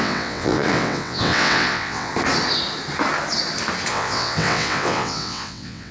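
Footsteps of a person walking on a hard floor, a step a little under every second at an even pace.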